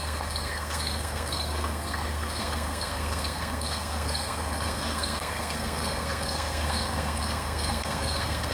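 Low, steady rumble of an approaching WDM-3A diesel locomotive's ALCO 251 engine, under a high chirp that repeats about twice a second. Three sharp clicks come in the second half, the last the loudest.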